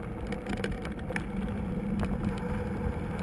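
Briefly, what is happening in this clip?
Maxx Huraxdax fat bike riding a loose gravel track: tyres crunching over stones and the bike rattling and jolting over the rough surface, with a continuous rush of riding noise.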